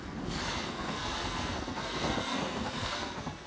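Northern Class 170 Turbostar diesel multiple unit passing close at speed. Its wheels rush and clatter on the rails, swelling sharply under half a second in and easing away near the end.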